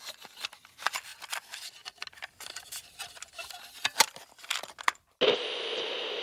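Footsteps on a concrete floor, heard as light, irregular taps and clicks. About five and a half seconds in, a steady hiss takes over.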